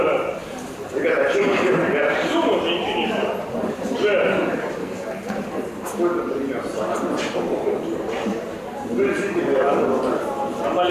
Moscow, Shabolovka - TV studio life
First Russian TV Centre, studio 262
31 August 2010